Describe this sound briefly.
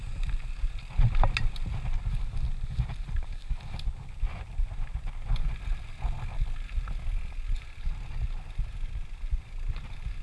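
Mountain bike riding down a rough dirt singletrack: a constant low rumble with many sharp clicks, knocks and rattles as the tyres run over rocks and roots.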